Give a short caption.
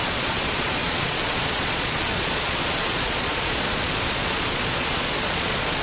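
Loud, steady static hiss, strongest in the treble and without any speech: the noise of corrupted audio data in the file.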